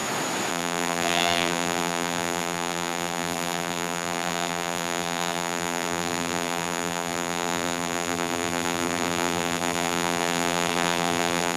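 Steady wash of surf with a thin, steady high whine over it; about one and a half seconds in, a white-faced capuchin gives a short, high, wavering mew-like call, followed by a few faint chirps.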